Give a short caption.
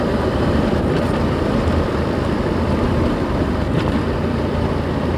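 Onboard sound of a stock 2021 Yamaha MT-07's 689 cc parallel-twin engine and Euro 5 exhaust while riding, at fairly steady revs. Past the midpoint the engine note drops to a lower pitch and gets slightly quieter.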